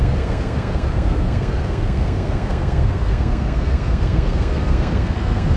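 Steady rush of high spillway water flowing over rocks, with wind buffeting the microphone in a low rumble.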